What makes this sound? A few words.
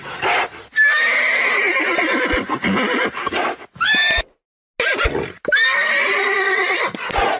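horse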